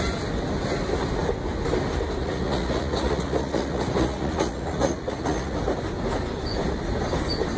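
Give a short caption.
Freight train passing close by.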